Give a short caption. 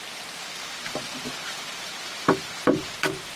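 Eggs being cracked over a wooden bowl of flour.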